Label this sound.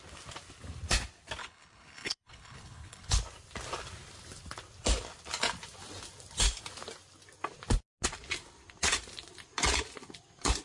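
hoe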